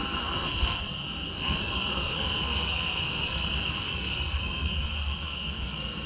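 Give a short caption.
Wind rushing steadily over a head-mounted action camera's microphone during a fast speedriding descent on skis, with an uneven low buffeting rumble.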